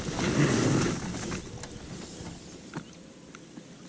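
Wind on the microphone, loudest in the first second and a half, then easing, with scattered light knocks of fishing gear being handled in a small boat.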